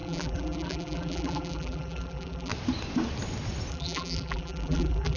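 Open wood fire crackling, with scattered sharp pops. Birds chirp faintly throughout, and near the end a louder call that wavers up and down in pitch.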